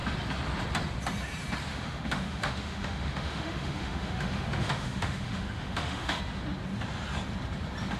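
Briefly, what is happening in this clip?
Freight cars of a passing train rolling by.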